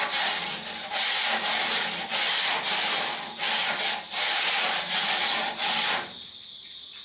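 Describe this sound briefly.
Metal grates of a cabinet smoker being scrubbed with a long-handled cleaning tool.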